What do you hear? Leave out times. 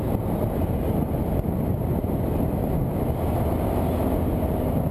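Motorcycle running steadily at road speed, heard from a camera mounted on the bike: a steady engine drone under heavy wind rush on the microphone.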